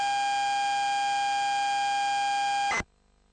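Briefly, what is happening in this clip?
ZX Spectrum tape-loading signal played into a TC2048-compatible computer.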